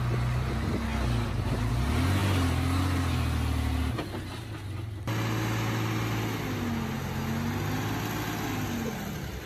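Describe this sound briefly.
Heavy diesel engines of earthmoving machinery running.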